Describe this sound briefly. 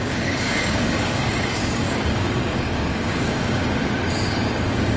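Double-stack intermodal freight train's container-laden well cars rolling steadily past, a continuous rumble of steel wheels on rail with thin high-pitched wheel squeal coming and going.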